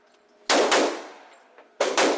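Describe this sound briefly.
An AK-47-pattern rifle fired repeatedly at an indoor range, about thirty shots in irregular strings: single shots and quick runs of two to four. Each shot is sharp, with an echoing tail from the range.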